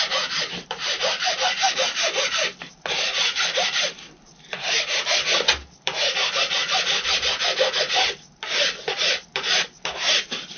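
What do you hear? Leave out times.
Rasping strokes of a Permagrit abrasive file on the edge of a thin phenolic wing template, taking it down to the marked line.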